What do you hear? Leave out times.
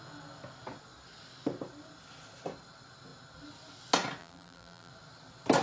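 Irregular sharp knocks and clicks, about a dozen, over a low steady hiss.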